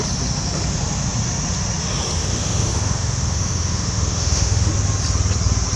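Steady high-pitched drone of an insect chorus, over a low rumble.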